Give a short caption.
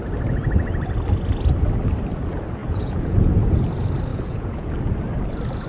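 Steady rain falling, with birds calling over it.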